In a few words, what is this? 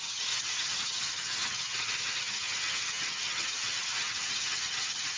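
frying chicken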